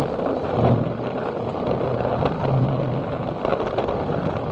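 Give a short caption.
Plarail battery-powered toy train carrying a small camera, its motor and gears whirring steadily as its plastic wheels roll along plastic track, with a few sharp clicks from the rail joints.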